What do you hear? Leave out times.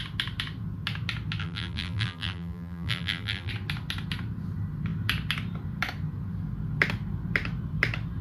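Typing on a Morgan65 custom mechanical keyboard with lubed Holy Panda tactile switches and GMK doubleshot ABS keycaps.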